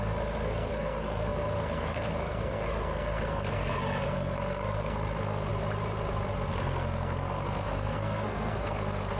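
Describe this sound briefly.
Diesel engines running steadily with a low, even hum: a JCB backhoe loader working its rear digging arm while a farm tractor idles.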